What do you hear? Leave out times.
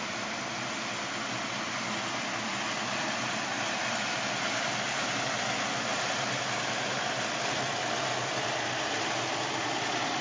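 Scammell Explorer's Meadows six-cylinder petrol engine running under load, heard as a loud low drone from inside the cab.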